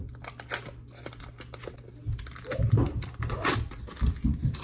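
Paper butter wrapper crinkling and tearing as it is peeled off a stick of butter, a run of small crackles.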